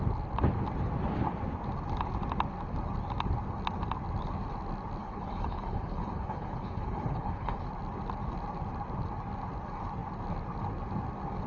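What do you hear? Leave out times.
City bike rolling along an asphalt bike path, picked up through a handlebar-mounted camera.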